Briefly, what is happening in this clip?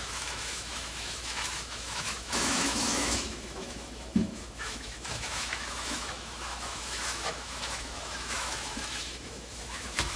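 Sponge wiping a glass-ceramic stovetop.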